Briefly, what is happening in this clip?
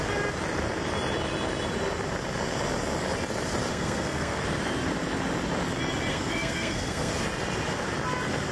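Traffic jam on wet roads: many engines running under a steady wash of traffic noise, with vehicle horns tooting, some short and some held.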